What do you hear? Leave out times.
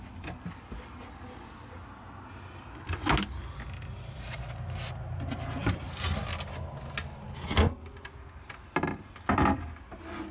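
Wooden galley cupboard doors and lids being opened and handled.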